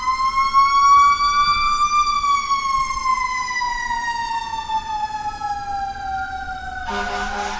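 Fire truck sirens wailing as the trucks pass: one slow rise over about two seconds, then a long, slow fall, with a second siren tone gliding across it. Near the end a lower, choppy blaring tone joins in.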